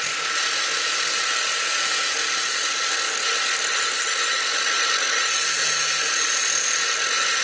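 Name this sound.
milling machine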